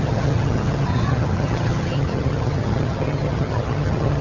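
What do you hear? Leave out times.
Engine of the small boat the camera rides on, running with a steady low drone under water and wind noise.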